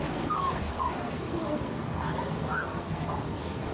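A puppy whimpering faintly: several short, high whines spread over a few seconds.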